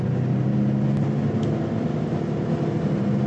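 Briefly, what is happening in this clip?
Mercedes-Benz Citaro C1 Facelift city bus heard from inside the cabin: engine and drivetrain running, louder in two long stretches with a quieter spell between.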